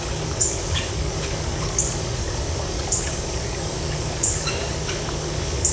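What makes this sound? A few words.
animal chirp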